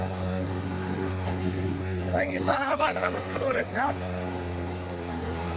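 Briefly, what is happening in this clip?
Sonalika 750 tractor's diesel engine running steadily under heavy load, dragging a disc harrow through wet mud. Men's voices call out a few times over it.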